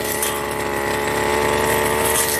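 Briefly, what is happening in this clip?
Backpack brush cutter running at high speed while its blade cuts through thick, dry cogon grass, with crackles and clicks as stems are struck.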